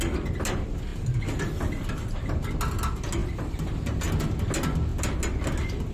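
Ride on the back of a moving tempo, a small goods vehicle: a steady low rumble of wind on the phone's microphone and the vehicle running, with frequent sharp rattles and knocks.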